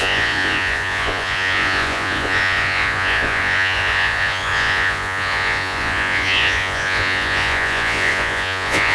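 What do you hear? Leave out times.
A flock of gulls, largely black-headed gulls, calling without a break: a dense chorus of overlapping harsh calls.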